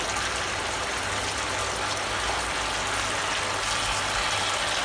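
Rump steaks simmering in a frying pan of sauce: a steady bubbling hiss.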